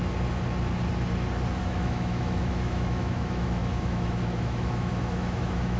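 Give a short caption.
Jeep Cherokee XJ engine running steadily at low revs as it crawls over rocks, an even hum with no revving.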